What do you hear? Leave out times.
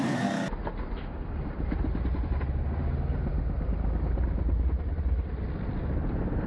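Off-road dirt-bike engines revving and accelerating across several edited clips, with abrupt changes in the sound at each cut. The longest clip, from a camera riding on a bike, has its engine heard close up under a steady rush of noise.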